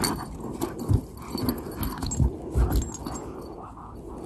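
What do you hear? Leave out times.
Two dogs, a Kangal and a Doberman, play-fighting: short dog vocal sounds mixed with scuffling and rustling in the grass, coming in irregular bursts.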